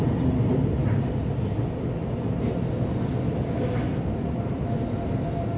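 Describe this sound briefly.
Tyne and Wear Metro train pulling into an underground station platform and running past, with a faint steady whine over the running noise.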